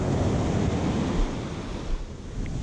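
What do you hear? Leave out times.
Ocean surf washing up over the sand in a steady rush, with wind on the microphone.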